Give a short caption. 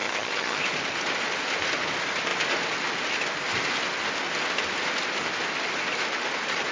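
Heavy rain falling steadily on a roof, with now and then a sharper single drop or drip.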